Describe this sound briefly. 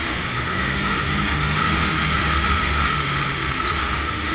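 Snowmobile engine running under way, its pitch rising and falling with the throttle, with wind noise on the microphone.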